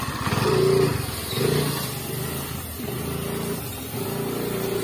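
Honda Grazia scooter's single-cylinder engine running as it is ridden over dried mustard stalks to thresh the seed. The engine swells in loudness about a second in, and again more briefly near two seconds, as the throttle is opened.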